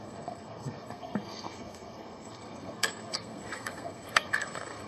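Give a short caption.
Eating utensils clinking against ceramic bowls and a small sauce dish at a meal: a handful of short, sharp clinks.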